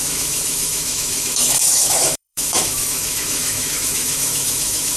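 Fenugreek greens sizzling faintly in oil in a kadai on a low flame while a spatula stirs them, with a few sharp scrapes of the spatula against the pan around one and a half and two and a half seconds in. The sound cuts out for a moment between the scrapes.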